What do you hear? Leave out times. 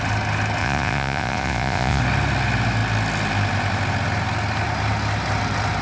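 Diesel tractor engines working under load as a Ford 3620 tows a Mahindra 575 tractor and its loaded sugarcane trolley. The engine note runs steadily.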